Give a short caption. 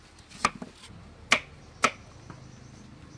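Cleaver chopping peeled taro root on a wooden chopping block: a handful of sharp knocks at irregular intervals, four of them clearly louder than the rest.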